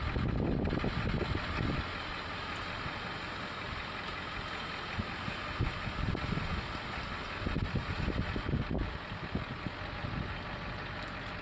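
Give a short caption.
Ford F250 pickup engine running steadily near idle while snigging a log, with scattered low thumps.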